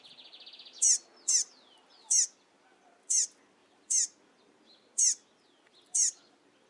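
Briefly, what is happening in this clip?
A recently fledged double-collared seedeater (coleiro) calling over and over.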